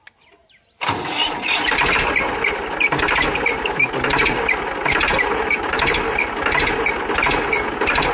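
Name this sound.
tractor engine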